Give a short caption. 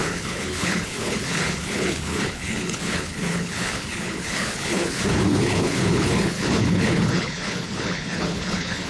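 Probe in its plastic calibration vessel being swirled by hand to stir the fluoride calibration solution while the electrode reading stabilises.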